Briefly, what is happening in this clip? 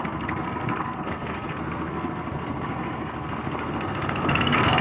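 Farm tractor's diesel engine running with its silencer removed, an open, unmuffled exhaust, as the tractor drives along.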